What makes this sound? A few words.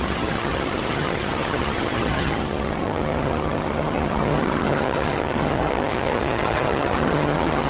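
river rapids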